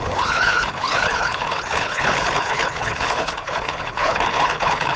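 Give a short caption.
Traxxas Rustler R/C car driving over dirt, heard from a camera mounted on the car: its motor whines up and down with the throttle, over steady rattling from the tyres and chassis.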